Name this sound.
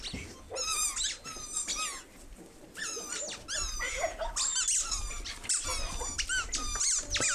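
squeak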